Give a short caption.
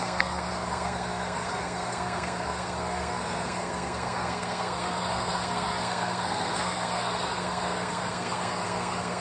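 A steady mechanical hum holding several even tones.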